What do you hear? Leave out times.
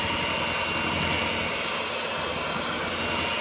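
Hamilton Beach electric hand mixer running steadily, its beaters churning through mashed sweet potato pie filling.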